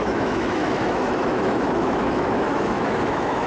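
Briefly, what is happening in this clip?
Seibu 9000 series electric train running past at close range.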